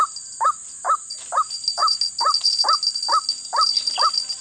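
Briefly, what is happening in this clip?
White-breasted waterhen call played as a lure.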